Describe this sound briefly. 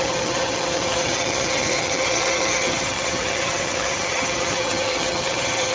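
Electric air blower switched on.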